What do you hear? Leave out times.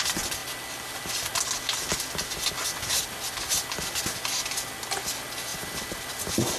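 Thick colored drawing paper rustling and crackling as it is folded and creased by hand, in a string of small crinkles and clicks.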